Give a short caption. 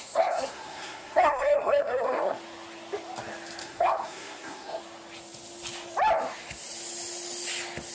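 Alaskan Malamute barking and vocalizing at a running vacuum cleaner in repeated short outbursts, a few sliding down in pitch. The vacuum's steady hum runs underneath.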